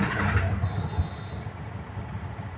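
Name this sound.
auto-rickshaw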